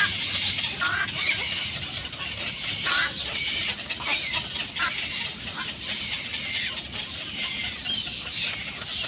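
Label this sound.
bird chicks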